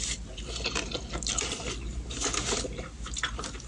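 A person biting into and chewing a mouthful of burrito, heard close up as an irregular run of small wet clicks and crunches.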